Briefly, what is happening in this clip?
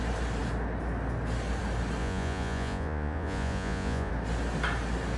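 Aerosol hairspray can spraying.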